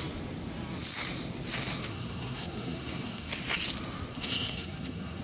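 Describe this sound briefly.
A hand scraping and raking through coarse beach sand and gravel, with several short gritty scrapes and rustles.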